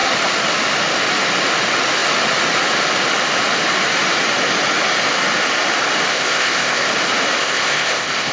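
Waterfall: a steady rush of water pouring over rock ledges and crashing into the pool below.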